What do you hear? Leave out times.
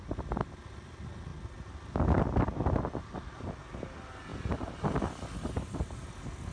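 Motorcycle riding along a highway at speed: wind buffets the microphone in irregular low gusts over the running engine and road noise.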